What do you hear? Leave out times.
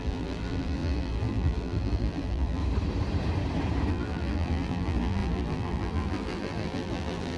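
Freight train cars (covered hoppers and boxcars) rolling past on the near track, a steady rumble of steel wheels on rail.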